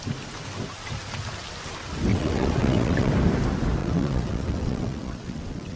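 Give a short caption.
Thunderstorm: several long, deep rolls of thunder swelling and fading over a steady hiss of rain.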